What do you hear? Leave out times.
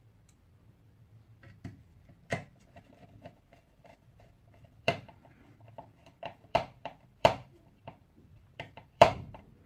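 Scattered sharp clicks and small knocks of a Phillips screwdriver turning a screw into a vacuum cleaner motor's housing, with handling of the metal parts.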